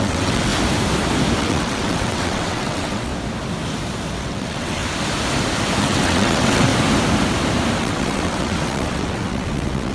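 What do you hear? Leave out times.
Ocean surf breaking and washing up a sandy beach among rocks, swelling and easing in slow surges. In the later part, wind buffets the microphone with a low, gusty rumble.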